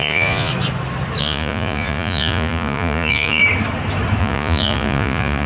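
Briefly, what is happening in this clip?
Small birds chirping and calling again and again in short falling whistles.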